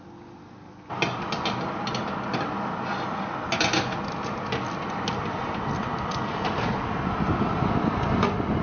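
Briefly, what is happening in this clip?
Oven door opened onto the running fan of a preheating fan oven: a steady whir with scattered clicks and scrapes as a baking tray slides onto the rack.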